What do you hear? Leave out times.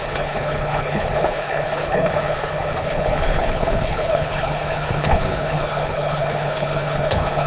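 Steady hum of a Flashforge Guider II 3D printer's fans, with a low tone under an even hiss. A few faint clicks and scrapes come from fingernails picking at the edge of the heated build-plate sticker.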